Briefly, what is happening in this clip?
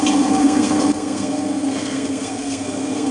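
Tabletop wet grinder running with a steady hum as its stone rollers turn in the steel drum, while finely ground rice batter is scooped out by hand with wet swishing.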